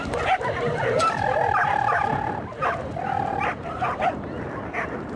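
Small dog barking and yipping in quick, repeated bursts while running, with a couple of longer drawn-out cries in the middle.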